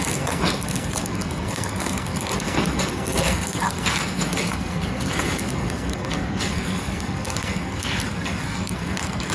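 Plastic bubble wrap crinkling and crackling as it is handled and cut open with scissors, with irregular sharp clicks, the loudest about three-quarters of half a second in.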